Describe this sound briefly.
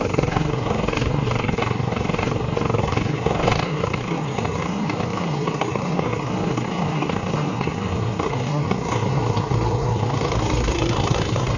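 Gas-engined two-stage snowblower running steadily just after a cold start.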